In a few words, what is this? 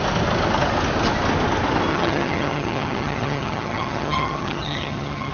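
truck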